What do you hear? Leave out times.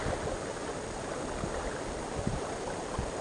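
Steady rush of flowing river water.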